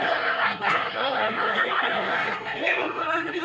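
Speech only: several people talking over one another in a room, with overlapping voices and no pause.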